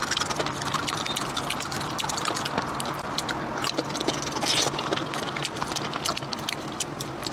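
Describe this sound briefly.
Close-miked mouth sounds of raw shrimp being eaten: wet sucking, chewing and lip smacking, with many small sharp clicks. A faint steady low hum lies underneath.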